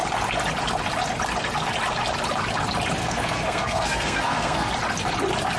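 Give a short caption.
Steady trickling, splashing water that runs on without a break.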